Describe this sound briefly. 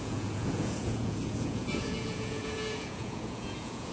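Distant GE C39-8 diesel-electric locomotives running in a rail yard, a low engine hum whose pitch shifts up and down as they work, over a steady wash of city traffic noise.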